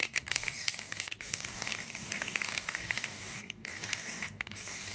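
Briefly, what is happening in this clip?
Aerosol spray-paint can hissing in repeated bursts, with short breaks between them.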